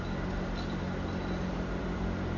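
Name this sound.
chain hoist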